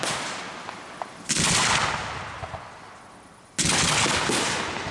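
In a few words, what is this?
fireworks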